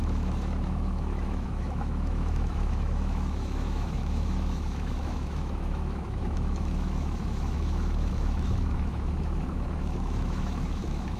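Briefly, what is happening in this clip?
Boat motor running steadily, a low hum with a haze of water noise over it.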